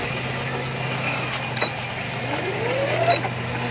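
Brother electric sewing machine running at a steady speed as fabric is fed under the needle, its motor giving a steady low hum.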